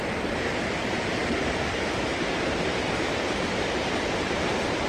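Steady rushing of running water from a stream or small waterfall, an even hiss that holds at the same level throughout.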